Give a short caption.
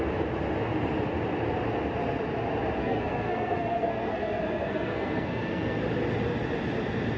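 Yokohama Municipal Subway 3000S-series train pulling into an underground station and braking: a steady rumble of wheels on rail with an inverter whine that falls in pitch as it slows.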